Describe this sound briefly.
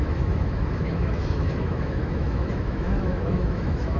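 Steady rumble and rush of a passenger train coach rolling at speed, heard from inside the car.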